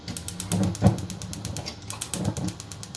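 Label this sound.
ratchet mechanism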